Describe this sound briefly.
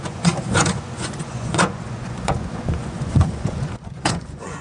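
Metal clicking, scraping and knocking of tools as a long bolt threaded into the stuck lower section of a 6.0 L Powerstroke high-pressure oil standpipe is twisted and pulled to free it from the head. The knocks are irregular.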